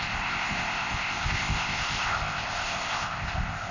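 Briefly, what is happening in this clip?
Steady drone of a Thai Rung Ruang (TRM) sugarcane harvester's diesel engine working in the cane, heard at a distance with the tractor beside it, mixed with wind buffeting the microphone.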